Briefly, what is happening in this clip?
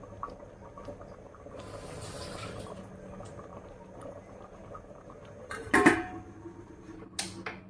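Kitchen handling sounds.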